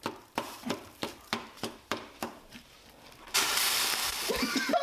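Spatula knocking against the side of a saucepan about three times a second as boiling ramen noodles are stirred. About three seconds in, a loud steady hiss starts suddenly: the foaming pot boiling over and sizzling on the hot stovetop.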